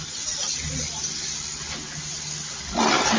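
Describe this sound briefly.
Water spraying in uneven surges, with a low steady hum coming and going underneath, as the scooter is washed during its service.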